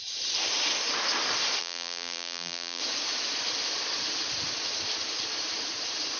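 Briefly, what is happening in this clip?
Pressurised water spraying out of an opened drain valve on a rainwater pump's plumbing as the system's pressure is bled off.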